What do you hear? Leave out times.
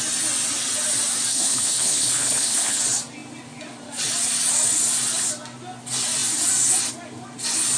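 Aerosol spray paint can hissing in bursts.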